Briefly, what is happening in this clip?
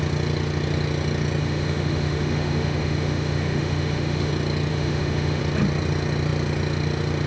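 Gantry pick-and-place machine running: a steady low mechanical hum.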